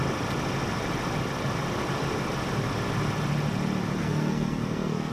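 Steady mechanical, engine-like hum over a noisy background. A lower-pitched drone in the hum grows stronger from about three seconds in, then eases off near the end.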